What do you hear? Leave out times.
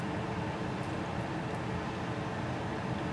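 Steady whirring hum of a kitchen fan, with a few faint clinks of utensils against a pot or bowl.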